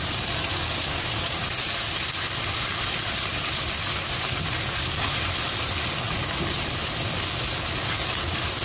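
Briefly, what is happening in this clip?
Food sizzling and crackling as it fries in a hot pan.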